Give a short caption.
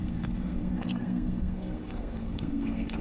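Wet mouth sounds of a person eating with the hand: chewing, lip smacks and sucking sambal off the fingers, heard as a scattered run of small clicks.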